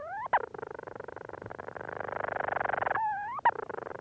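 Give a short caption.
Leach's storm petrel calling close up from inside its burrow.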